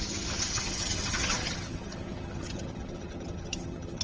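Ground sausage and sun-dried tomatoes sizzling in a frying pan. About two seconds in the sizzle dies down as cold heavy cream is poured in over them. A soft knock comes near the end.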